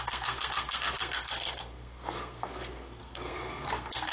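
A squeeze-handle cookie scoop's release mechanism clicking in a fast run, about eight clicks a second, as dough is pushed out of the bowl onto the tray. The clicking stops for about two seconds and starts again near the end.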